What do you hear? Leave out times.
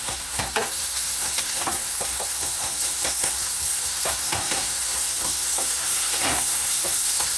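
Chopped onions sizzling in hot oil in a square pan, with a wooden spatula stirring them and striking and scraping the pan in many short strokes.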